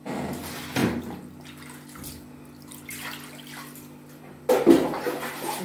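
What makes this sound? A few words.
water splashing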